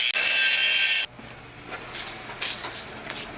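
Handheld angle grinder grinding a steel hitch bracket: a loud, steady grinding that stops abruptly about a second in. A few faint knocks follow.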